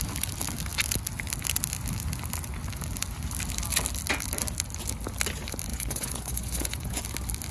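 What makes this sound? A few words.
frying eggs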